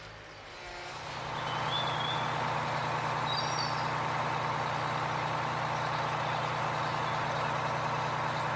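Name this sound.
electric motor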